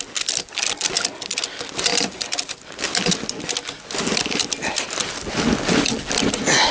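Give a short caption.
Ratchet tie-down strap being cranked tight over a load of logs.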